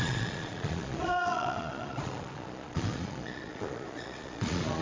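Basketball play on an indoor court: the ball thuds on the floor several times, sneakers squeak, and players call out.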